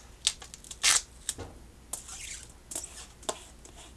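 Hands rubbing and pressing duct tape down over aluminium foil on a glass plate: a series of short rustling, crinkling scrapes, the loudest about a second in.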